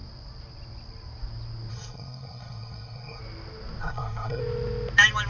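Smartphone dialing 911: three short two-tone keypad beeps about three and a half seconds in, then a brief ringback tone and a voice answering near the end. Crickets chirp steadily in the background.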